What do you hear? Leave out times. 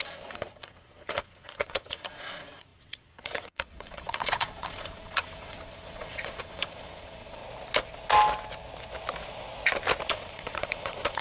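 Plastic switches and slide controls on a vintage radio and portable cassette recorder, clicked and pushed over and over.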